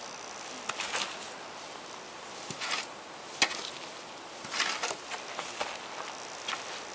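Footsteps and a wooden paddle scuffing on a forest floor of needles and grit: a few scattered crunches and scrapes, with one sharp tap about three and a half seconds in.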